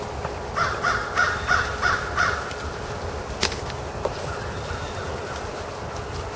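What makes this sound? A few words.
crow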